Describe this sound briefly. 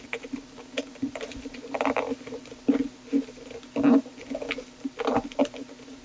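Round wood-grain tiles of a hand-made hexagonal sliding puzzle pushed and slid around by fingers in their cardboard frame.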